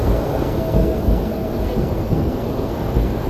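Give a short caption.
A JR E233-2000 series electric commuter train pulls into the platform.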